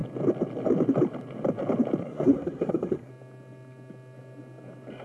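Several horses galloping, a dense clatter of hoofbeats that cuts off abruptly about three seconds in, leaving a steady low hum.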